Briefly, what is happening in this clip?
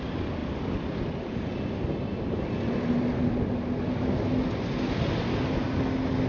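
A car driving along: steady road and wind rush over a low engine hum.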